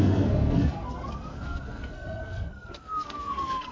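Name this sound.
car collision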